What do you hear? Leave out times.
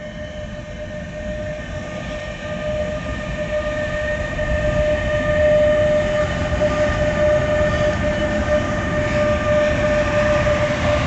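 Container freight train passing.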